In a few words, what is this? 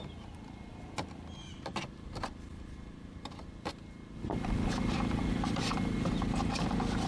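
snips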